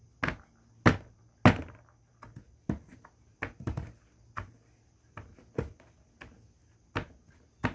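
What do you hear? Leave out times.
Base of a glass bottle pounding colored naphthalene mothballs into powder on a tabletop.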